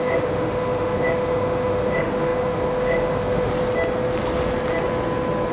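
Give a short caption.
Operating-room background.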